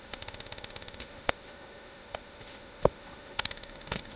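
Small sharp clicks and short runs of fast ticking as a small signal relay is pushed into a solderless breadboard and switched under test, its contacts closing to light the indicator LEDs. The loudest click comes about three seconds in.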